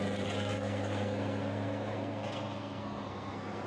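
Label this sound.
vehicle engine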